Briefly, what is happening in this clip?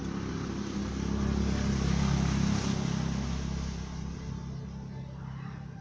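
A motor vehicle passing by off-screen.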